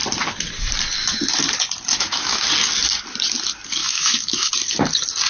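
Plastic blind-bag packets crinkling and rustling as they are handled and torn open, a run of irregular crackles.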